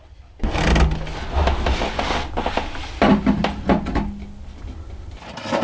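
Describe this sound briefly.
Hand-tool work on wood and plastic drain pipe.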